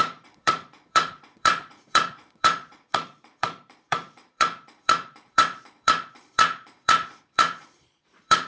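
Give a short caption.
Hand-hammer blows on red-hot steel at the anvil as the bar is drawn out.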